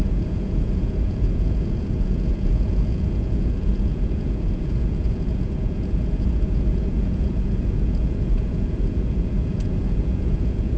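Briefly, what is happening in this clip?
Steady low rumble inside a jet airliner's cabin on approach: engine and airflow noise, with a few faint clicks.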